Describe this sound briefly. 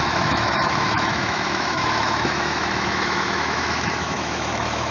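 Diesel engine of a telehandler running steadily at low revs.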